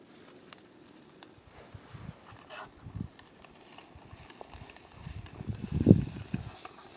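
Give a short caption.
Butter and chopped peppers and onions sizzling in a small pot on a camp stove, with a spoon stirring and scraping against the pot.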